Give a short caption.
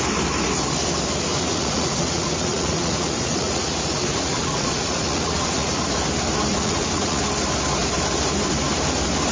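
Tractor-driven maize thresher at work: the Ghazi tractor's diesel engine runs steadily under load while the thresher whirs, making one loud, unbroken mechanical din.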